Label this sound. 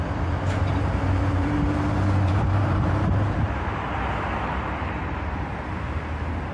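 urban noise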